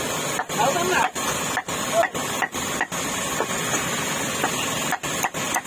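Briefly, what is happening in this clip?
A cleaver chopping meat on a chopping block: sharp chops, some single and some in quick runs of several, at irregular intervals over steady background noise and voices.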